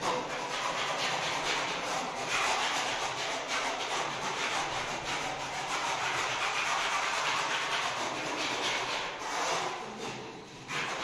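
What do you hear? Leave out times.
A plastered wall being scraped down by hand.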